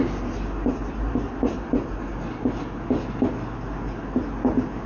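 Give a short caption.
Marker pen writing on a whiteboard: a run of short, irregular strokes and taps as letters are written.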